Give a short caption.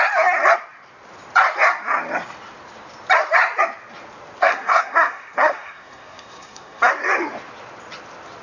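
Dog barking repeatedly in quick runs of two to four barks.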